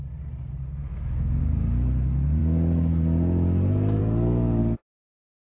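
Game-drive vehicle's engine pulling away, getting louder about half a second in and rising steadily in pitch as it accelerates; the sound cuts off abruptly about four and a half seconds in.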